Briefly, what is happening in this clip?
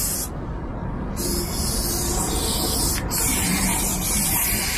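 Aerosol spray-paint can hissing in long bursts, broken by short pauses as the nozzle is released and pressed again, while fill colour is sprayed onto a train car.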